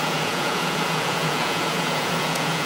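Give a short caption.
Steady mechanical hum with an even fan-like rush from the running machinery of a cinema projection box, a 35 mm film projector and its ventilation.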